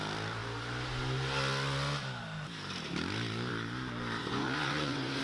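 Pit bike engine under hard throttle as the bike is ridden: the pitch climbs, falls away about two and a half seconds in as the throttle is let off, then climbs again and holds.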